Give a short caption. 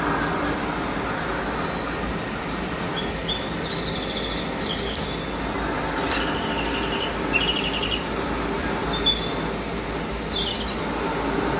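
Small songbirds chirping from a bird video played on a television: many short, high chirps in quick clusters throughout, over a steady faint hiss.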